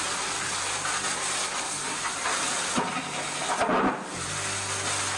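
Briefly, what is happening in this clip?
High-pressure drain jetter spraying water through a turbo drill nozzle inside a clogged toilet drain pipe. It makes a loud, steady hiss over the low, steady hum of the jetter's pump.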